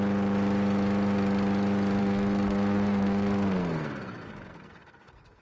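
Lawn mower starting up and running at a steady pitch, then shut off about four seconds in, its pitch falling as it winds down to a stop.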